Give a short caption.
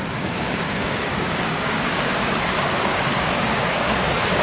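Flowing water of a stream, a steady rushing hiss that grows steadily louder as it is approached.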